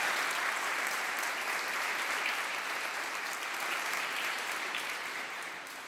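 Applause from a large group of people clapping. It is loudest at the start and dies away over the last second or two.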